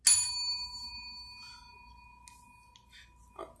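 Chrome desk service bell on a counter struck once, giving a sharp ding that rings on and fades over about three seconds, rung to call staff to the counter for help.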